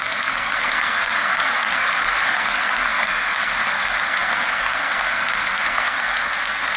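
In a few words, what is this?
applause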